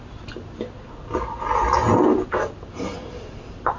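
Close-miked mukbang eating sounds: a few light clicks of cutlery on the dishes, and a longer crunching, scraping noise around the middle.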